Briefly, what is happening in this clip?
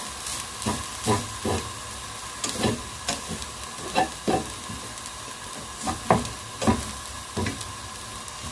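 A spatula stir-fries grated coconut coated in red chili paste in a hot pan, with a steady light sizzle. Irregular scrapes and knocks come as the spatula pushes and turns the coconut against the pan.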